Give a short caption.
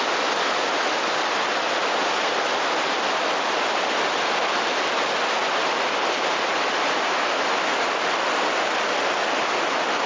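Shallow, stony river rushing steadily over rocks and a low stone weir.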